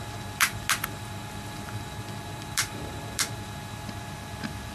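Four sharp clicks in two pairs as buttons on a Kodak ZM1 mini camcorder are pressed.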